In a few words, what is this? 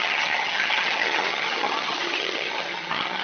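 frying chicken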